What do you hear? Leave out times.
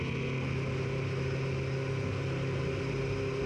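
Single-engine light aircraft's piston engine and propeller droning steadily, heard from outside the fuselage, as the plane climbs out low over the ground just after take-off.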